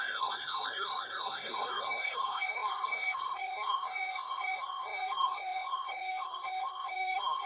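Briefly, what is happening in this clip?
Weather alert radio sounding its alarm for a Required Weekly Test.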